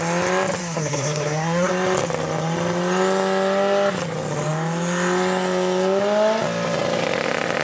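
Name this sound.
car engine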